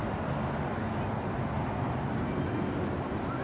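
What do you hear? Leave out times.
Steady outdoor background noise: a low rumble with a hiss over it, even throughout.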